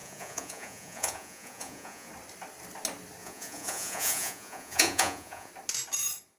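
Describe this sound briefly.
Tea boiling in a stainless-steel saucepan, bubbling and crackling, with a metal spoon stirring and scraping against the pan.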